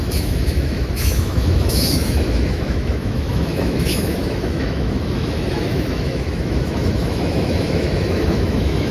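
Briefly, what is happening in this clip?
CN freight train's cars, centerbeam flatcars loaded with lumber, rolling past at speed: a steady heavy rumble of steel wheels on rail, with a few brief high squeals from the wheels.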